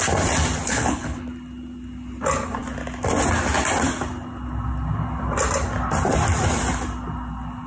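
A metal spoon knocking and scraping in a plastic tub while cornflour is scooped into a mixing bowl: several sharp knocks, each followed by a short hiss as the powder goes in. A low steady hum runs underneath.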